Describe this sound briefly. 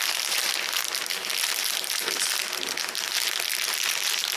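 Packaging crinkling and rustling continuously as items are pulled from a gift bag and unwrapped by hand.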